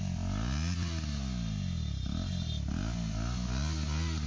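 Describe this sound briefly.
KTM Duke 250's single-cylinder engine blipped and revved again and again through an Akrapovic exhaust with its silencer taken out, the pitch rising and falling with each rev.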